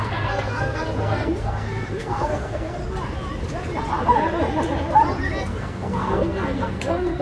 takasaki, public pool, ball play
a group of teenage boys playing water ball in the non swimmer pool. kids laughing, shouts, water movements and the smashed ball.
international city scapes - social ambiences